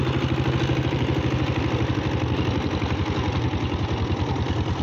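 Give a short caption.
Two-wheel power tiller's single-cylinder diesel engine chugging steadily under load as its cage wheels churn through flooded paddy mud.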